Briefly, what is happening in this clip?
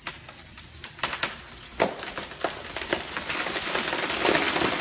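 A felled tree coming down: scattered sharp cracks of breaking wood grow into a rushing crash of snapping branches and foliage.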